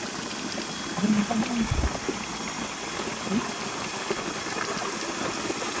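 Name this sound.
water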